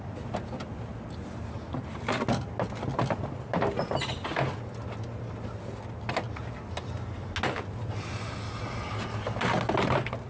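Plastic air filter housing and fan shroud in a truck's engine bay being shifted and handled, giving scattered sharp knocks and clatters with a brief scrape, and a cluster of knocks about nine and a half seconds in. A steady low hum runs underneath.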